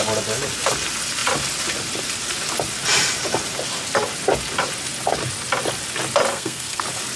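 Sea cucumber pieces with onion sizzling in a frying pan, stirred with a perforated steel skimmer that scrapes and taps against the pan at irregular moments. The sizzle surges louder about two and a half seconds in.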